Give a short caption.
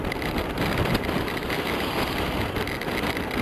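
Steady rushing wind noise on the microphone of a camera riding with cyclists on a fast downhill run.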